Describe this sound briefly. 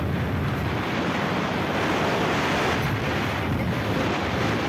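Wind rushing over the microphone of a moving motorbike, loud and steady, mixed with the bike's road and engine noise.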